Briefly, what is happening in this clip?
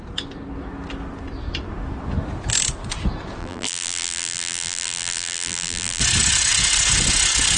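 Power ratchet running on the timing chain cover bolts of an LS V8 engine, backing them out.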